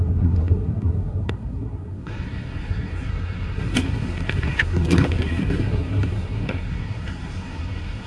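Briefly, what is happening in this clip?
Road noise inside a moving car: a steady low rumble of tyres and engine.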